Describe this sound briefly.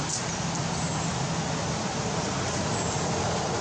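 Steady outdoor background noise with a low rumble.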